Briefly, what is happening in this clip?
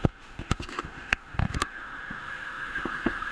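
Bicycle ride along a road with traffic.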